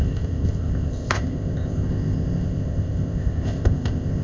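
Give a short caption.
Walk-in freezer condensing unit running with a steady hum; its condenser fan motor is running slow, which the technician takes for a failing fan. Scattered metallic clicks and clinks of hands, tools and meter probes work in the unit's electrical box.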